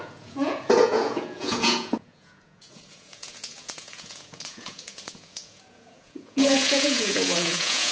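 A metal spatula clicks and scrapes in a wok holding a little hot oil and seeds. About two-thirds of the way in, sliced onions hit the oil and a loud, steady frying sizzle starts suddenly and carries on as they are stirred.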